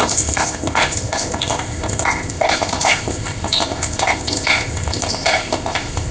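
Steel spatula scraping and knocking irregularly against an aluminium kadhai while whole spices (cinnamon, cardamom, cloves) are stirred in hot oil, the oil sizzling underneath.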